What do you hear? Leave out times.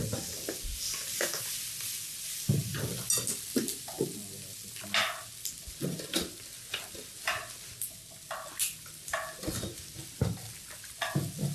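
Wooden spatula clacking and scraping in a nonstick frying pan as sweet corn, bell peppers and onion are stir-fried, over a light sizzle. The clacks come irregularly throughout.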